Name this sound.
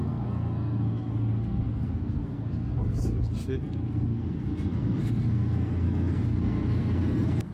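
car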